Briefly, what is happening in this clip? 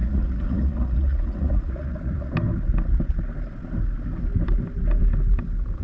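Wind buffeting the microphone over the wash of water around a small kite-towed kayak, a rough, unsteady rumble with a few sharp little knocks or splashes scattered through it.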